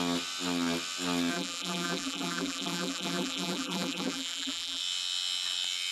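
Tattoo machine buzzing steadily, with a lower buzz pulsing in quick strokes about three times a second, the rhythm of short fur strokes. The strokes stop for a couple of seconds about four and a half seconds in and start again near the end.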